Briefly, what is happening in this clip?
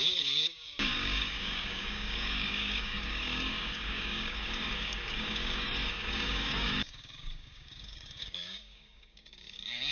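Dirt bike engines revving up and down.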